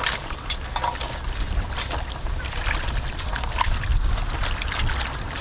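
Water sloshing and splashing in an aluminium bowl as hands rub and rinse a bundle of yardlong beans, in many short, irregular splashes. A steady low rumble runs underneath.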